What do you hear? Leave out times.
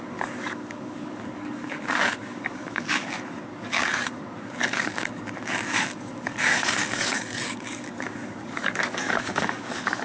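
Brown paper mailing envelope being torn open and crinkled by hand, in a series of irregular rips and rustles.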